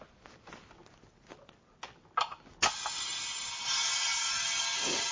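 A few light clicks and knocks from handling fittings, then an air-hose quick-connect coupler snaps onto the inlet of a California Air Tools 2.5-gallon pressure pot about two and a half seconds in. A steady hiss of compressed air follows as the pot is pressurized, getting louder about a second later.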